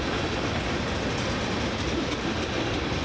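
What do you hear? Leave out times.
Freight cars of a long manifest train rolling past: a steady, loud noise of steel wheels running on the rails.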